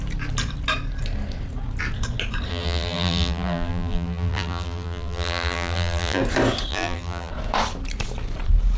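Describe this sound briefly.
Two people eating spicy instant noodles: wet slurping and chewing, with forks clicking against plates.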